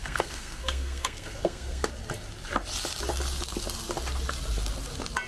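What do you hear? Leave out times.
Pork pieces sizzling in a hot stainless steel pot while a plastic spoon stirs them, with many sharp knocks of the spoon against the pot.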